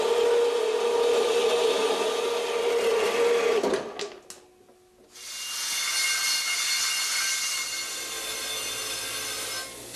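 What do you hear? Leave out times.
Metal clatter and clicks as a horizontal metal-cutting bandsaw's vise is set up and clamped on a steel go-kart axle.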